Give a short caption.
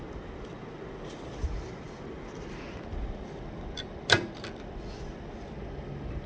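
Sharp metallic clinks and clicks from a Lenox Butterfly Meadow tea kettle's steel swing handle and stainless-steel lid being handled and lifted off.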